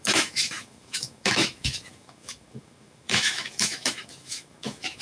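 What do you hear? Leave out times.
Cellophane wrapper of a cello pack of baseball cards crinkling and the cards being handled: scattered short crackles, clicks and taps with brief silent gaps between them.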